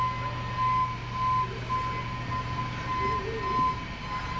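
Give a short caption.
Cat Mitsubishi FBC18N electric forklift driving.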